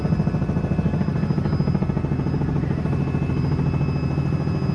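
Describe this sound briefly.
Helicopter cabin noise: the engine and rotor running steadily and loudly, with a fast rotor beat underneath and a constant high whine above.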